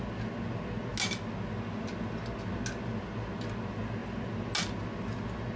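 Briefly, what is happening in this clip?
Chopsticks handling cooked clams in an aluminium frying pan of bubbling clam broth: about seven sharp clicks of shell and chopstick tip against the pan and other shells, two of them much louder, over a steady hiss.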